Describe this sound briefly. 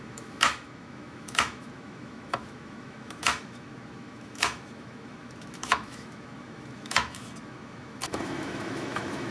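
Chef's knife chopping on a bamboo cutting board.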